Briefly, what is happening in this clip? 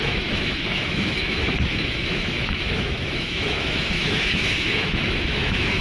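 Wind rushing over the microphone of a camera on a road bike riding at about 30 km/h, with the bike's own rolling noise.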